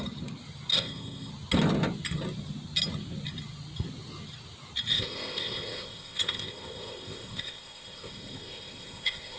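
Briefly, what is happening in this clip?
A thin stick poking and scraping through powdered aluminium oxide and fused lumps on a glass microwave turntable, breaking up the melt to find the ruby pieces.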